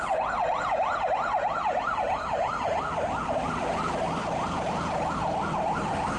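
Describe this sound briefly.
Fire service vehicle sirens, loud and close.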